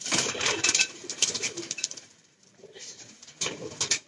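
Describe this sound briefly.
Domestic pigeons cooing over and over, low-pitched, interrupted several times by short, loud clattering noises.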